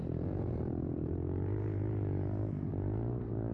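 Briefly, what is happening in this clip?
Honda CRF110 pit bike's single-cylinder four-stroke engine at race pace, heard from on the bike, its pitch climbing and dropping again and again as the rider opens and closes the throttle and shifts.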